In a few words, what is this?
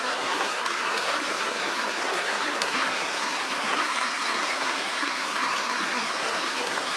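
stream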